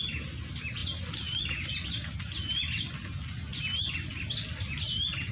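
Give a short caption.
Outdoor ambience.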